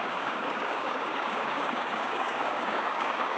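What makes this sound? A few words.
stream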